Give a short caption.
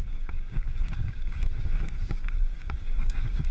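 Mountain bike riding fast down a rough, rocky dirt track: a continuous rumble of wind and rolling noise on the camera's microphone, with frequent small knocks and rattles as the wheels and suspension hit stones and ruts.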